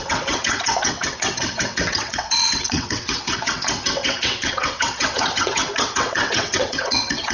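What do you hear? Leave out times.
Metal fork beating eggs in a ceramic bowl.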